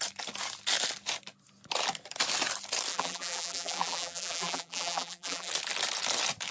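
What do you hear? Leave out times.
Plastic snack and baking-chip bags crinkling and rustling in bursts as they are handled and stood one by one in a plastic storage bin, with short pauses between.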